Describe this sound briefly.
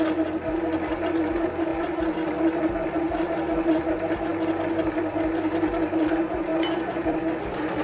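Stand mixer's motor running with a steady hum as its flat beater kneads semolina biscuit dough, the dough coming together into clumps.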